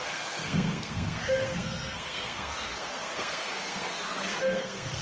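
Several 1/10 scale electric 2WD off-road RC buggies running on an indoor astroturf track: a steady mix of motor whine and tyre noise, with four sharp knocks.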